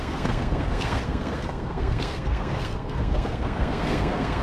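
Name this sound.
ocean waves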